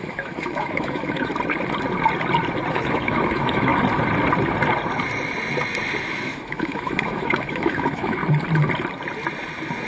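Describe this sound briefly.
Underwater sound picked up by a dive camera in its housing.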